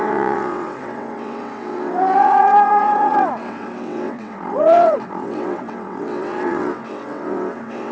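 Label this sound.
dirt bike engine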